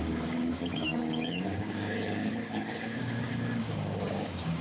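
Loaded truck's engine revving hard as it drives through a fast-flowing river, over the rush of water.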